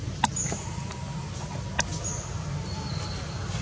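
Outdoor background: a steady low hum with a few short, very high chirps and two sharp clicks.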